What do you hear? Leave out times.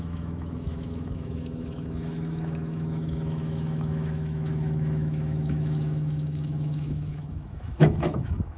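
Water pouring from a garden hose onto a horse, over a steady low engine-like hum whose pitch shifts slowly and which grows louder over the stretch.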